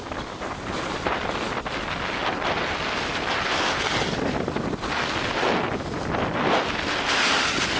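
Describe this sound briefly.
Wind rushing over the microphone of a camera moving downhill on a ski slope: a loud, steady rushing noise that swells and dips briefly a few times.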